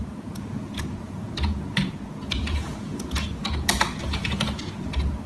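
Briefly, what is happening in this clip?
Slow typing on a computer keyboard.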